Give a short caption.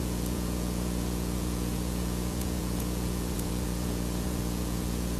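Steady electrical hum with hiss, unchanging throughout, with a few faint clicks; no other sound.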